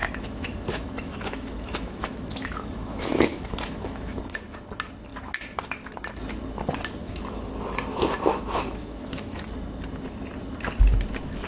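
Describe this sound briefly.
Close-miked chewing of a mouthful of marinated beef bulgogi and rice, with many small wet mouth clicks and smacks.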